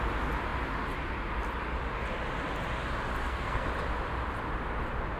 berlin, yorckstraße, underpass to schöneberg